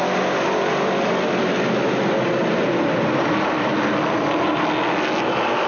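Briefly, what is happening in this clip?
A pack of outlaw late model stock cars racing on a paved oval, their V8 engines running hard together.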